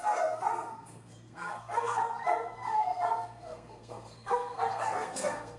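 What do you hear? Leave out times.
Shelter dogs in their kennels barking, bark after bark with only brief pauses, over a low steady hum.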